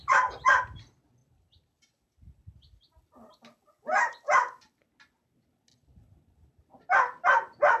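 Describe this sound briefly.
Hen clucking.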